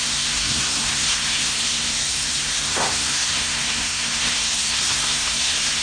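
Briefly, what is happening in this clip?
Battered red snapper pieces deep-frying in hot oil: a steady sizzle with a few sharp pops.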